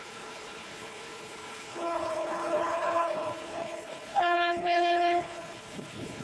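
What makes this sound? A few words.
train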